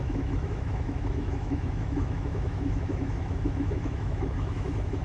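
Truck engine idling, a steady low rumble heard from inside the cab.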